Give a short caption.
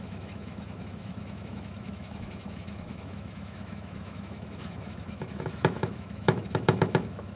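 A cloth pad rubbing polish by hand over a chrome exhaust pipe.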